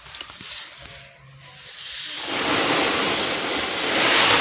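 Wheat grains poured from a steel tray into a woven plastic sack: a steady rush of falling grain that starts about halfway through and grows louder toward the end. Before it comes light rustling as the sack is held open.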